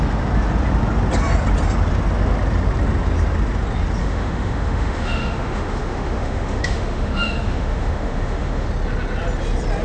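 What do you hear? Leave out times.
City street ambience: car traffic running past with a steady low rumble, and passersby talking.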